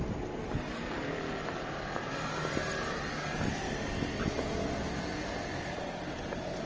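Street traffic noise: a steady hum of road vehicles, with wind rumbling on the microphone in the first moment.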